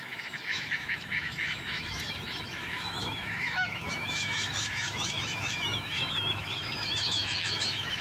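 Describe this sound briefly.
A flock of waterbirds calling continuously, many short honking calls overlapping in a dense chorus.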